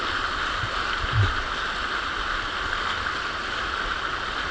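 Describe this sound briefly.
Whitewater of a fast Alpine river rushing past a kayak, heard close from a bow-mounted action camera: a steady hiss of rapids with several short low thumps as waves splash over the bow and camera.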